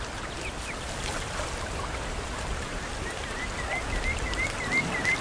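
Steady rain falling, with a few separate drops ticking. From a little past halfway, a faint high chirp repeats about four times a second.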